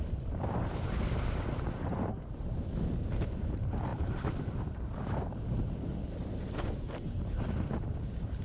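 Wind rushing over a GoPro action camera's microphone as a skier descends at about 28 km/h, with short hissing scrapes of the skis on the snow about every second.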